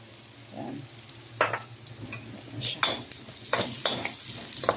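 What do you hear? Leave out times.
Minced garlic, onion and crisped pork fat sizzling in hot oil in a wok as annatto oil goes in, the sauté stage of a pork afritada.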